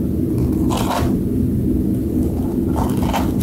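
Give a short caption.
Paper tea bag wrappers rustling and crinkling as fingers flip through them and pull them from a wooden tea box.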